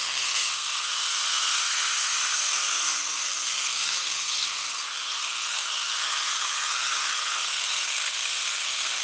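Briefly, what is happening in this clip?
Angle grinder cutting into the metal tube of a shock absorber, running steadily under load.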